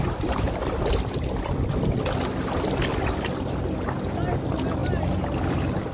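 Steady lakeside noise: wind on the microphone over small waves lapping on the water.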